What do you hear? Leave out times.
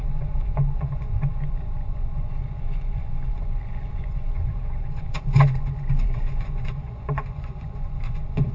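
Steady low background of a small open fishing boat on calm water, broken by a few sharp knocks on the boat.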